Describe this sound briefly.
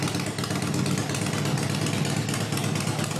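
Racing motorcycle's engine running steadily on a stand, being run to clean it out for winter storage.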